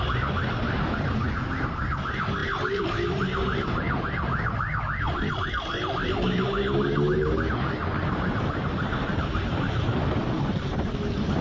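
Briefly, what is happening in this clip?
Police motorcycle siren with a fast pulsing yelp, over the steady rumble of the pursuing motorcycle's engine and wind. A few times a lower tone rises and falls.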